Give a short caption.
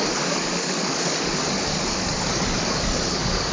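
Steady rushing noise of sea waves washing against the shore.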